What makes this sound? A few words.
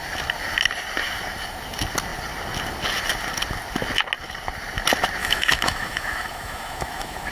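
skis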